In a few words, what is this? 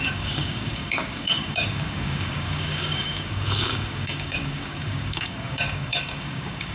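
spoon and bowl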